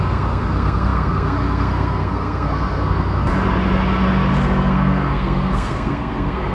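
Steady background hum and hiss, like distant traffic or room tone. It changes abruptly about three and a half seconds in, and a low steady hum is heard for a second or two after the change.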